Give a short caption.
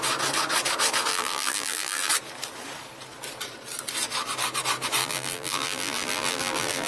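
A small hand tool scraping quickly back and forth over the threads of a brass water-pipe fitting in fast, even strokes.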